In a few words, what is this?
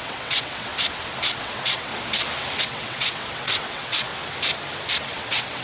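spray bottle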